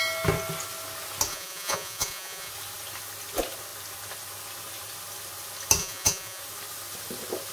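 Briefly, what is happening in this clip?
Metal slotted skimmer knocking and clinking against an enamelled steel pan, about a dozen separate sharp taps as fried potato chips are scooped out of the oil.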